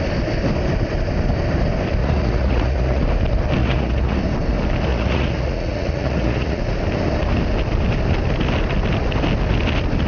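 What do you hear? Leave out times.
Steady wind noise buffeting an action camera's microphone on a moving motorcycle, over the running of a Honda CB500X's parallel-twin engine.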